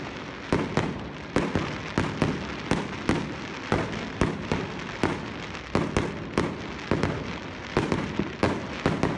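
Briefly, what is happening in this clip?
Aerial fireworks bursting in a steady barrage.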